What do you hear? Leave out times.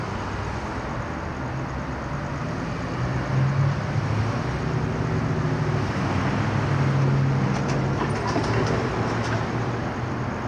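Steady road traffic noise from passing cars.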